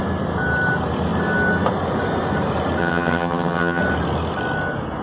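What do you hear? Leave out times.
Hitachi ZW220 wheel loader's diesel engine working under load as it tows a tractor and trailer stuck in mud.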